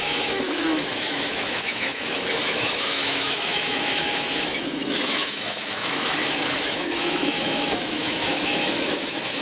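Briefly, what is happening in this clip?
Onboard sound of an electric RC drift car.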